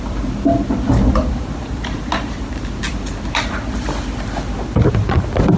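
A man drinking from a plastic water bottle: a few scattered light clicks and crinkles of the bottle. About five seconds in, a quick run of louder knocks and rubbing as the phone that is recording is picked up and handled.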